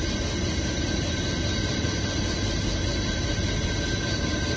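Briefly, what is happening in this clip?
Vertical CNC wheel lathe turning a car wheel while its tool cuts across the wheel face: a steady machine hum with a thin, steady high-pitched whine over it.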